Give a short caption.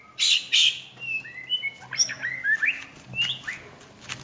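Caged white-rumped shamas (murai batu) singing almost without pause: loud, varied whistled phrases with rising and falling glides and quick trills.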